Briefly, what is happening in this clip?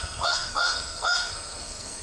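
Long-billed crow (Corvus validus) calling: short, harsh calls at irregular intervals, given singly or in quick runs of two to five, over a steady high-pitched hiss.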